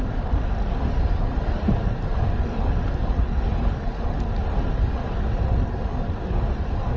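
Steady, low wind rumble buffeting the microphone of a road bicycle being ridden on an asphalt road.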